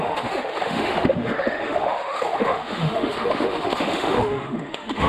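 Floodwater splashing and sloshing as dogs and wading hunters move through it, picked up close by a camera strapped to a dog.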